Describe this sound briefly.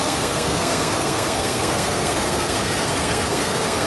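Waterfall rushing with a steady, unbroken roar of falling water.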